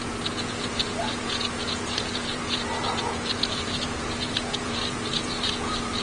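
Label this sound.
scratching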